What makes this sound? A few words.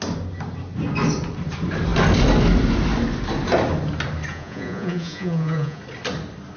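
elevator door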